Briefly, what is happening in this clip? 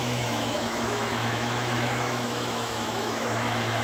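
Compact Bissell upright vacuum cleaner running steadily on a shag rug: a steady motor hum under a rush of air.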